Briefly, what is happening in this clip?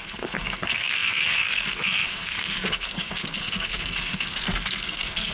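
Downhill mountain bike rolling fast over a dry dirt and gravel trail: a continuous gritty crunch of tyres with the bike rattling and clicking over bumps, and wind rumble on the helmet-mounted microphone.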